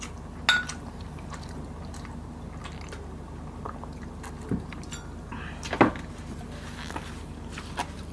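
Two glass water mugs clinking together in a toast about half a second in, then small drinking and hand-eating sounds with a louder knock about five and a half seconds in, over a steady low hum.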